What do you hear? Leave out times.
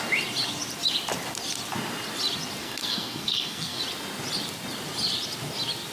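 Horse cantering on the sandy footing of an indoor riding hall: muffled hoofbeats going on steadily.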